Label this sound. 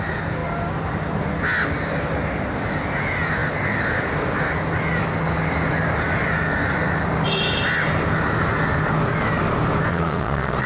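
crow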